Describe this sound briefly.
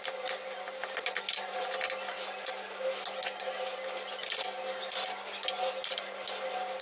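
Metal spoon stirring damp, crumbly semolina batter in a glass bowl, with irregular clinks and scrapes of the spoon against the glass.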